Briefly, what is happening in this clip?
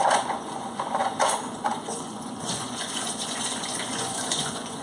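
Washing up at a stainless-steel sink: a tap runs in a steady thin stream while cutlery and dishes clink and knock against each other and the steel basin, with a few louder clatters.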